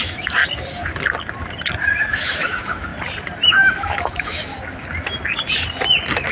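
Small birds calling with short, clear whistled chirps, several of them dipping in pitch, over scattered clicks and rustling.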